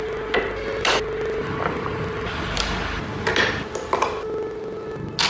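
Carved wooden model-car parts knocked together and set down on a tabletop: about six sharp wooden clacks at uneven intervals.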